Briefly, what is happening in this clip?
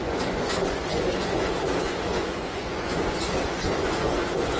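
New York City subway train running along the track, its wheels clicking irregularly over rail joints above a steady rumble.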